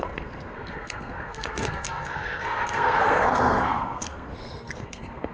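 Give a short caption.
Fat bike rattling and clicking as it rides over a rough, wet road, its gear jangling.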